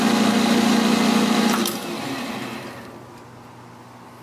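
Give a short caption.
Hardinge HSL speed lathe running at its 3000 rpm top speed with a steady hum.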